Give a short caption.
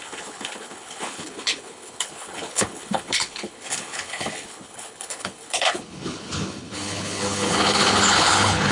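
Scattered clicks and knocks of the machine being handled.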